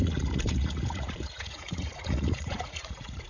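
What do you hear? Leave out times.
Spring water trickling and pouring from a pipe spout into a concrete trough, with splashing and sloshing as algae is dragged out of the water with a stick.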